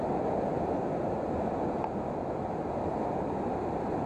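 Anchukuzhi waterfall in flood after heavy rain: a steady, loud rush of muddy, swollen water pouring over rocks. A brief click about two seconds in.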